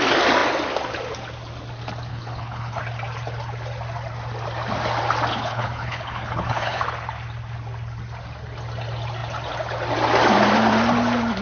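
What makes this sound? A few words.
sea waves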